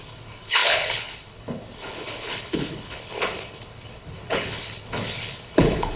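Masking tape pulled off its roll with a short rasp about half a second in, then softer rustling of plastic masking film being pressed onto a car's rear wing. A sharp thump near the end.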